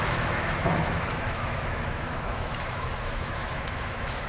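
Marker pen writing on a whiteboard: faint, irregular strokes of the felt tip against the board, over a low steady room hum.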